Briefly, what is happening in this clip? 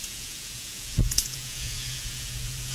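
Bare hands tearing open and gutting a pademelon carcass.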